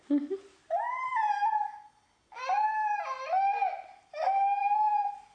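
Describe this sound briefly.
Baby making long, high-pitched whining cries.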